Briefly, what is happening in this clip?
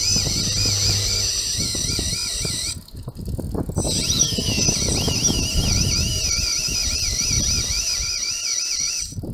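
Friction-drive motors of a DIY e-bike whining high as they spin the bicycle tire, the whine wavering in pitch.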